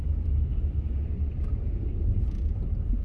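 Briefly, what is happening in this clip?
A moving car's engine and road noise.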